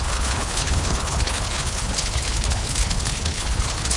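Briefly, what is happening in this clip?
Fire crackling steadily over a low rumble.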